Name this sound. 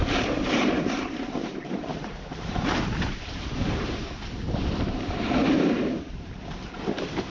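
wind and snow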